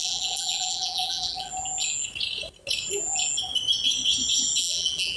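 Wild birds and insects chirping together in a dense, continuous chorus of high twitters and short whistles, with one steady mid-pitched whistle held for about two seconds near the start.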